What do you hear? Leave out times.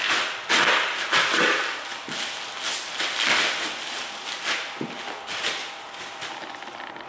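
Mylar foil balloons crinkling and crackling as they are stomped and squashed underfoot, in loud stretches that come and go. Feet thud on the gym mat now and then.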